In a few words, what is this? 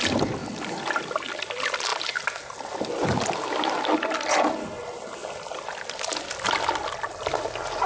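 pouring water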